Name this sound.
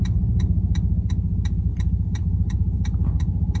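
turn signal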